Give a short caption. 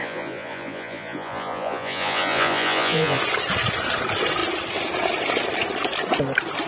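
Water pouring into a steel basin of raw chicken pieces, splashing over the meat as it is washed.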